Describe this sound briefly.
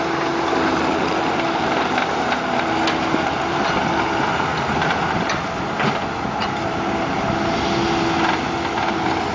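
Case 450CT compact track loader's diesel engine running steadily under load, its hum wavering slightly in pitch, as the machine travels on its rubber tracks and pushes a pile of dirt.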